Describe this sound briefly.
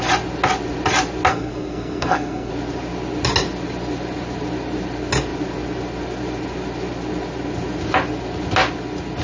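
Kitchen knife slicing an onion on a plastic cutting board: sharp knocks of the blade striking the board.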